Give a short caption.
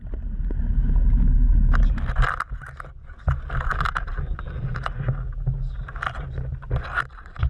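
Scraping and clicking from crabs being handled in a wire crab pot on a boat deck.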